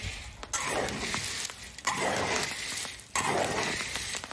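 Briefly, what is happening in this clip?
Salted apricot pits being stirred and scooped in a dry kazan.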